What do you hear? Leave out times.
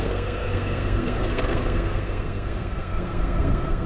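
Honda Vario motor scooter running steadily along the road, its engine hum under road and wind noise, with traffic around.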